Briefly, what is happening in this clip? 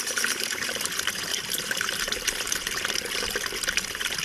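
Running water trickling and splashing steadily, a bright, even splashing with no pauses.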